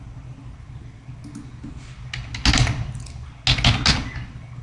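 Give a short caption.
Computer keyboard keys being typed in short bursts: a few faint clicks.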